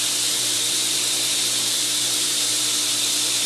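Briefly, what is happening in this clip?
Belt grinder running, its abrasive belt grinding the bevel of a 5160 steel knife blade held in a bevel jig: a steady motor hum under a grinding hiss, starting abruptly.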